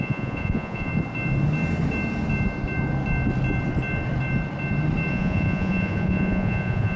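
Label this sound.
crossing bell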